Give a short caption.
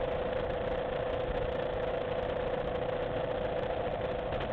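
Motorcycle engine running at a steady cruising pitch that shifts only slightly, heard from the bike's onboard camera over heavy wind and road noise.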